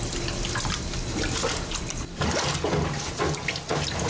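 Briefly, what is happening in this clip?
A rubber plunger worked up and down in a sink full of liquid: continuous sloshing and splashing at the drain, broken by many sharp irregular clicks.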